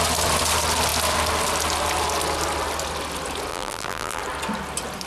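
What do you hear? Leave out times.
Water poured onto an old oak tree, running and dripping down a crease in its trunk: a steady hiss of trickling and splashing water.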